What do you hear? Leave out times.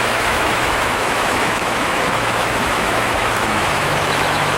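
Steady rush of a shallow river flowing over riffles, even and unbroken throughout.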